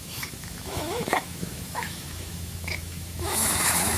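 A NoseFrida manual nasal aspirator in use: faint snuffling and short clicks as mouth suction draws through the tube at a baby's nostril, then a steady hiss of air through the aspirator near the end. It is clearing saline-loosened mucus from a congested, RSV-stricken seven-month-old's nose.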